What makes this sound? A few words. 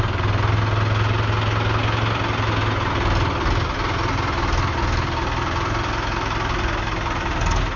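tractor engine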